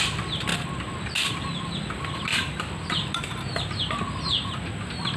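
A metal spoon clicking sharply against a ceramic bowl several times, about a second apart, as chopped onions are stirred by hand and spoon. Behind it, birds chirp with many quick falling notes.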